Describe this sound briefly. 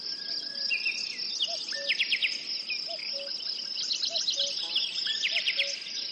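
Insects trilling steadily at a high pitch, cricket-like, with birds calling and chirping over them in short, quickly repeated phrases throughout.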